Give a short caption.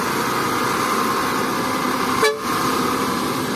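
Heavy diesel dump truck running as it backs up on a dirt road.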